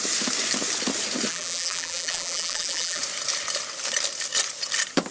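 Clams sizzling in a hot pan of olive oil and white wine, hissing with steam as they are stirred, with a quick run of clicks and clatters through the middle.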